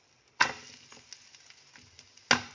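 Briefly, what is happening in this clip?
Egg and bread omelette sizzling faintly in a frying pan.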